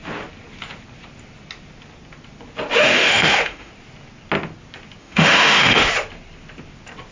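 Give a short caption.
Cordless drill-driver backing screws out of the back of a 600 mm LED ceiling panel: five short bursts of the motor, each winding up and back down, with small clicks of handling between them.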